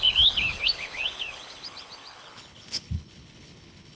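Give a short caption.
A songbird singing two runs of rapid, high chirps over a steady outdoor hiss. The first run is short.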